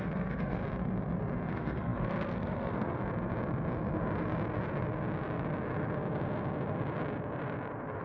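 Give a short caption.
F/A-18 Hornet's twin F404 turbofan jet engines at takeoff power during the takeoff roll and climb-out.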